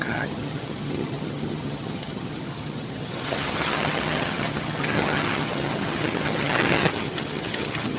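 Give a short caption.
Hushed whispering over a steady outdoor hiss.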